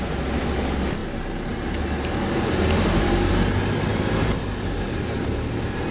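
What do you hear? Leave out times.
Wright StreetLite DF single-deck bus heard from inside the saloon while under way: a steady low engine and drivetrain rumble with road noise.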